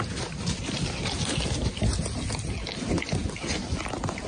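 A short, low animal grunt right at the start, then soft rustling and scattered light clicks of fur and clothing rubbing close to the microphone.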